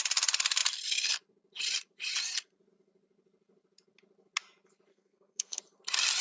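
Parkside cordless impact wrench hammering on a car wheel's lug nuts: a run of rapid impacts, two short bursts about one and a half seconds in, a pause with one click, then another long run starting near the end.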